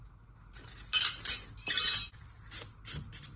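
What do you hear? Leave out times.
Scattered metallic clicks and clinks of a wrench and small brass parts being handled while an oil burner's nozzle and electrode assembly is taken apart and cleaned.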